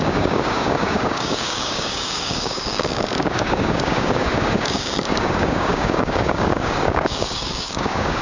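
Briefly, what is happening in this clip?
Strong wind blowing across the microphone, a loud, continuous rushing that rises and falls a little with the gusts.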